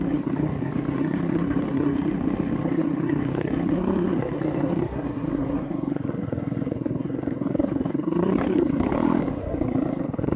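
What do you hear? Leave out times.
Dirt bike engine running while riding, its pitch shifting up and down with the throttle.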